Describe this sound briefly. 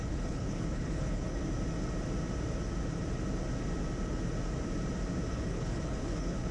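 Helicopter in flight: a loud, steady drone of rotor and engine noise with a constant high whine over it.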